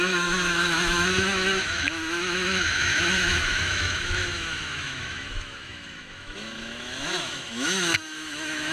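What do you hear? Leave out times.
125cc two-stroke motocross bike engine under the on-bike camera revving hard, its pitch climbing through each gear and dropping off, over and over.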